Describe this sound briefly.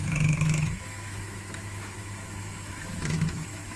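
Electric hand mixer running, its beaters whipping thick cream cheese batter in a stainless steel bowl. The motor hum is steady and swells louder now and then as the beaters work through the batter.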